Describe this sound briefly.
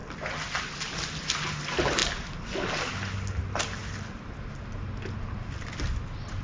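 Water lapping and sloshing against the hull of a fishing boat.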